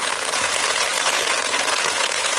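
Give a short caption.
Torrential rain falling steadily onto standing water: a dense, even hiss of countless small drop splashes.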